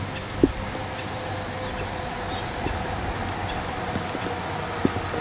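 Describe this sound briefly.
Steady, high-pitched buzz of insects, with a few faint clicks.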